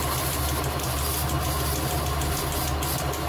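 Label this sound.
metal lathe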